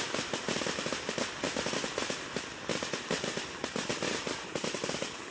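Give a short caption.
Fireworks display going off.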